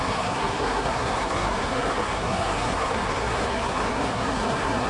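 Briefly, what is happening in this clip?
Cessna 172's piston engine and propeller droning steadily, heard inside the cabin on approach.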